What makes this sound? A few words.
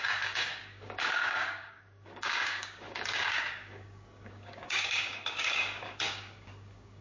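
dog kibble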